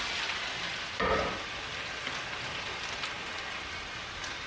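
Hot skillet of cooked chicken and vegetables sizzling, a steady hiss, with a single clunk about a second in.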